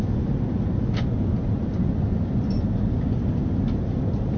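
Steady low rumble of cabin noise aboard an Airbus A380 airliner, with a faint click about a second in.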